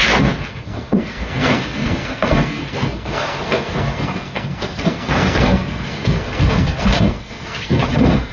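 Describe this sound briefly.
A large cardboard mattress box is tipped upright and dragged, its cardboard flaps and sides scraping and knocking, as a rolled, plastic-wrapped memory-foam mattress slides out, with the wrapping crinkling.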